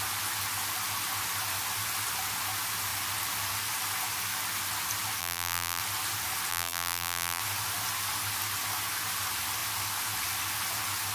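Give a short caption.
Handheld shower head spraying a steady stream into a partly filled bathtub, water hissing and splashing as the tub fills.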